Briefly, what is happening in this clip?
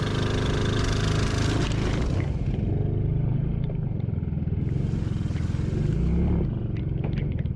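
Small engine of a kids' ATV running and revving under load, its pitch rising and falling as the throttle is worked.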